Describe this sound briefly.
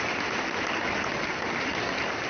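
Applause from many people clapping, starting suddenly and slowly fading out.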